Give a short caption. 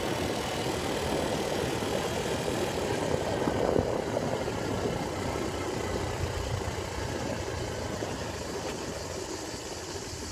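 Quad bike engine running while riding, with wind rushing on the microphone.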